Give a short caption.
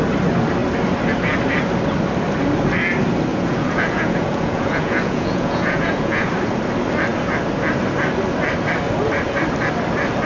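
Mallards calling: a few separate short calls.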